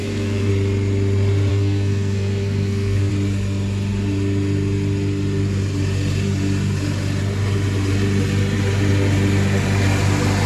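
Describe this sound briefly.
Walk-behind gasoline lawn mower's small engine running steadily while cutting grass, with a slight unevenness in its note as it works.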